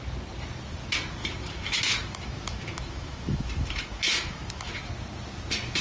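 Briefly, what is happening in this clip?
Steel mesh garden cart parts clinking and knocking as the side panels and latch hardware are handled and fitted by hand.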